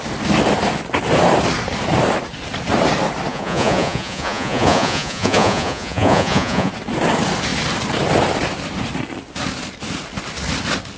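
Footsteps crunching through snow and brushing past branches at a walking pace, with wind on the microphone; the steps fade out near the end.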